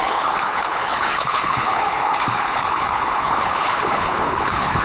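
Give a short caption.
Ice-hockey play on a rink: skates scraping the ice, sticks and puck clacking, and players calling out over a steady rink din.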